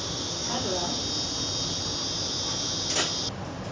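Steady shrill chorus of cicadas coming in through the open doors of a double-deck commuter train carriage. About three seconds in, a door thuds shut and the insect sound cuts off suddenly.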